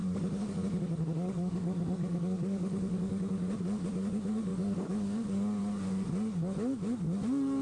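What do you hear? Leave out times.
Arctic Cat Alpha One snowmobile's two-stroke engine running under load through deep powder.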